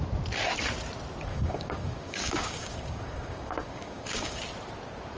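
Water poured from a plastic bucket onto freshly sawn cherry slabs, splashing in about four short separate pours, with a few light knocks in between.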